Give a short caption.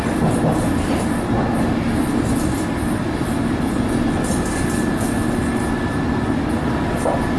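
London Underground S Stock train heard from inside the carriage while running: a steady, loud rumble of wheels on rail.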